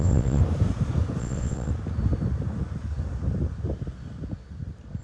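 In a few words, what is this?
wind noise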